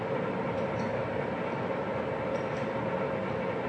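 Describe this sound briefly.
1994 Kingston hollow-spindle engine lathe running under power: a steady mechanical hum with several held tones.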